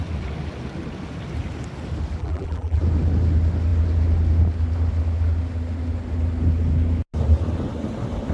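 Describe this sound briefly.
Pontoon boat under way: its motor running steadily, with wind on the microphone and water rushing past the hull.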